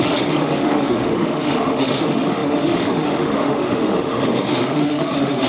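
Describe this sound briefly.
Keikyu New 1000 series electric train running close past, a steady rumble of wheels on rail broken by repeated clicks as the wheels cross rail joints.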